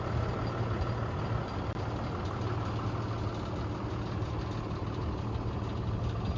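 Cummins ISB diesel engine of a 2016 International 4300 dump truck idling steadily, with a constant low hum.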